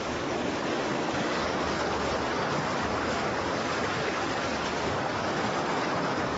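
Waves washing onto a shore: a steady hiss of surf that swells and eases gently, used as ambient background.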